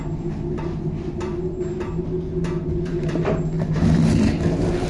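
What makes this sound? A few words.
ticking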